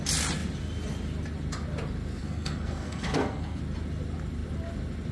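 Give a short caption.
A large engine running steadily with a low drone.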